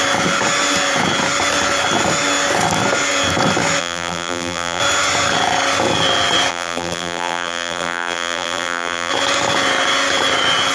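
Electric hand mixer running steadily at speed with a high whine, its beaters whipping butter and icing sugar into fluffy buttercream in a steel bowl. Irregular light clicks come through.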